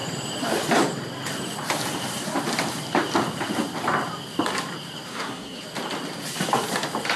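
Footsteps and knocks on a slatted bamboo floor, irregular, with a sharp knock about half a second in, over a faint steady high-pitched drone.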